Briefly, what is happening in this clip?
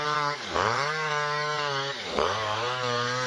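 Small Maestro two-stroke chainsaw ripping lengthwise through a coconut palm trunk under steady load.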